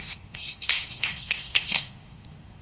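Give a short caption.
A makeup tube and its wand applicator clicking and tapping against a glass dish.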